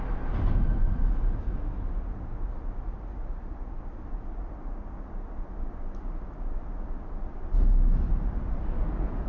Hafenviertel, Linz, Österreich - unter der autobahnbrücke
unter der autobahnbrücke, linz
Linz, Austria, January 2015